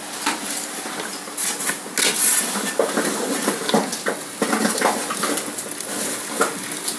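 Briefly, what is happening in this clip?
OO gauge model tank locomotive running slowly along test track.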